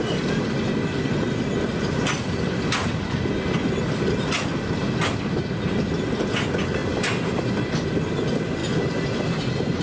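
Empty coal hopper cars of a freight train rolling past: a steady heavy rumble of steel wheels on rail, with sharp clacks as the wheel sets cross rail joints, mostly in pairs a little over half a second apart.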